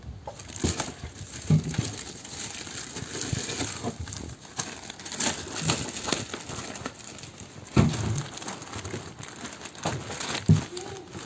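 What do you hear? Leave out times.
Clear plastic packaging bag crinkling and rustling as it is handled and pulled out of a cardboard box.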